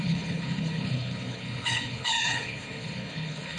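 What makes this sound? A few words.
dog whine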